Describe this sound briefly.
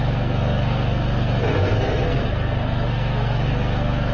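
Pressure washer's small engine running steadily, its note wavering briefly a few times.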